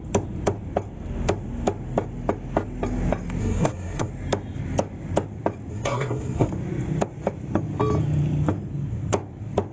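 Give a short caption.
A meat cleaver chopping raw chicken on a wooden stump chopping block.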